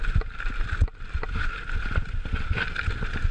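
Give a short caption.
Mountain bike riding along a dirt single track, heard from a chest-mounted camera: constant wind buffeting the microphone and a low rumble of the tyres on the trail, with small clicks and rattles from the bike over bumps.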